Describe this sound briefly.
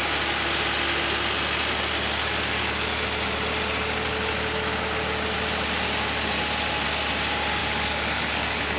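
Belt-driven grain thresher running, a steady mechanical drone with constant level as cut crop is fed into its chute.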